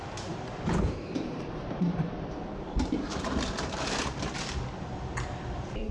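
Handling noises: thumps and knocks about a second apart, then a stretch of quick rustling and clicking.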